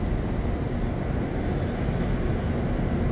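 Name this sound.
motor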